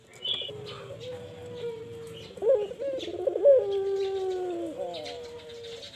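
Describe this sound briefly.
Barbary dove (puter) cooing.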